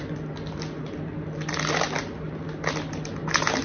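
Plastic packet of a dry noodle snack crinkling as it is handled, in a few short bursts about two seconds in and again near the end.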